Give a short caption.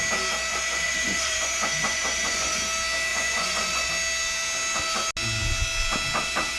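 A jeweller's rotary engraving handpiece with a diamond flywheel cutter runs at a steady high whine, with light ticking as the wheel cuts diamond-cut facets into a pure gold bangle.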